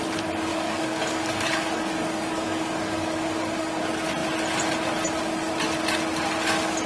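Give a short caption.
Button (platter) ski lift running: a steady mechanical hum from its drive and bullwheel, broken now and then by short bursts of rattling and clicking as the tow hangers go round.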